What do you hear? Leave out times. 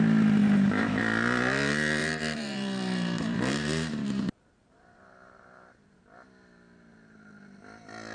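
Dirt bike engines revving close by, pitch rising and falling with the throttle.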